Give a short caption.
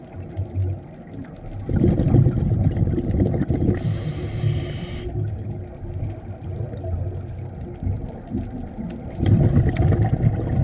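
Scuba regulator breathing heard underwater.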